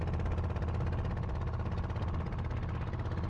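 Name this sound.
boat engine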